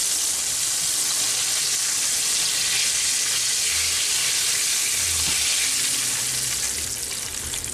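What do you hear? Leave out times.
Grey snapper steaks sizzling steadily in hot oil in a frying pan as the fried steaks are lifted out with tongs.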